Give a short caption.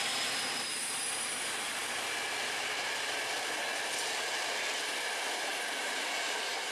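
SM42 diesel shunting locomotive, with its V8 diesel engine under load, hauling three passenger coaches up to and past the listener.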